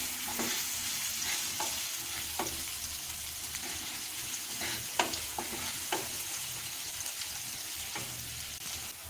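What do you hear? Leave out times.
Sliced onions and green chillies sizzling in hot soybean oil in a non-stick frying pan, with a wooden spatula stirring and tapping against the pan now and then. The onions are being fried until light brown.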